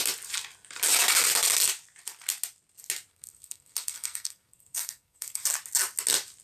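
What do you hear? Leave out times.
Plastic bubble wrap crinkling and rustling in quick crackly spells as hands fold it around a paper package.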